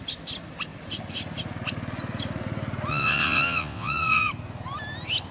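Infant long-tailed macaque crying: a rapid series of short, high-pitched squeals, each rising and falling in pitch, with a few lower, louder cries about three to four and a half seconds in.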